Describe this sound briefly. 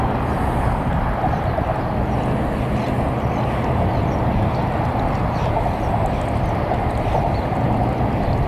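Fishing boat's diesel engine running steadily with an even, rapid knock as the boat motors slowly across calm water.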